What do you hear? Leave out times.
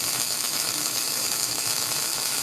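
Wire-feed (MIG) welder arc crackling steadily while a weld bead is laid on the steady rest's wheel-arm support.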